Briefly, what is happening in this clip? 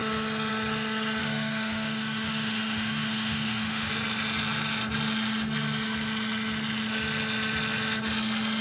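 MultiCam CNC router's VFD-driven spindle running with a steady whine as the bit routes lettering grooves into a fibreboard sheet.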